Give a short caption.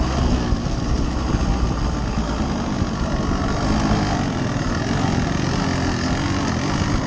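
Yamaha RX135's single-cylinder two-stroke engine running as the motorcycle is ridden, its pitch rising and falling as the throttle opens and closes.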